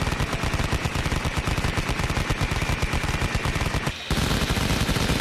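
Toy soft-bullet blaster making a rapid machine-gun rattle, many shots a second, with a brief break about four seconds in before it starts again.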